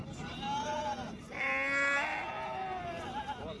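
A single loud bleat from a sheep or goat, about one and a half seconds in and lasting about half a second, amid people's voices.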